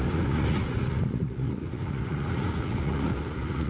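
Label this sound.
jet airliner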